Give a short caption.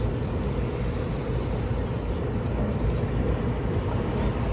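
Wild birds calling.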